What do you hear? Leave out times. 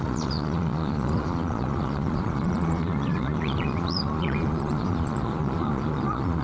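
Riverside ambience: the steady rush of a shallow, stony river, with scattered short, high bird calls and chirps over it and a couple of brief thin whistles.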